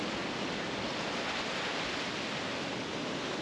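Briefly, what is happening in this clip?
Ocean surf breaking and washing up a sandy beach.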